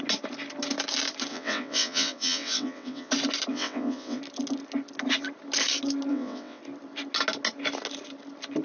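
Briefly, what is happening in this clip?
Plastic Lego bricks clicking and rattling as pieces are handled, sorted and pressed together.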